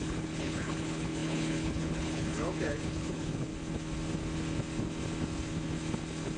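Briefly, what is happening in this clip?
A 2009 Mercury 60 HP four-stroke outboard motor running steadily at cruising speed, its constant hum heard from on board over the rush of wind and water past the hull.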